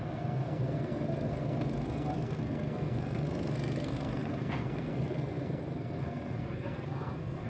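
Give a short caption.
Go-kart engines running as several karts drive around the track, a steady engine drone throughout.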